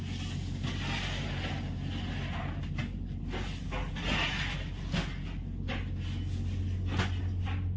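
Steady low hum of a running engine, with a few short knocks and scrapes over it.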